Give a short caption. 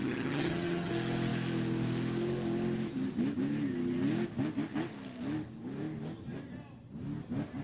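Mega mud truck's engine revving hard.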